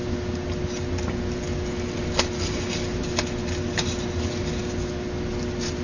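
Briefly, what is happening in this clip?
A few light metallic clicks as the round metal plates of a pulse furnace's air flapper valve are handled and fitted back together by hand, over a faint steady hum.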